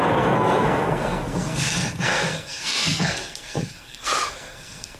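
The echo of heavy machine-gun fire fading away, followed by several short, breathy snorts and gasps.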